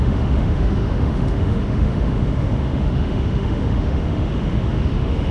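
Interior running noise of an N700S shinkansen: a steady low rumble of wheels, track and air rushing past. A faint high steady whine comes in about halfway through.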